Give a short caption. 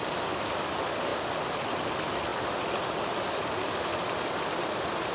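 Creek water tumbling over rocks in a small cascade into a shallow pool: a steady, even rush with no change throughout.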